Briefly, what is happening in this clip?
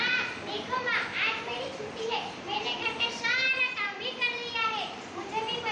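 High-pitched raised voices of young women speaking and calling out, at times several overlapping.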